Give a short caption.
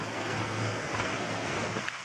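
Muddy floodwater streaming across a yard and paved driveway: a steady rushing noise.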